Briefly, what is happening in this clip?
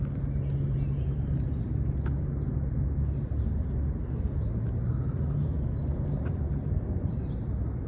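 Insects calling in a steady high drone, with scattered faint chirps, over a low steady rumble and a few faint clicks.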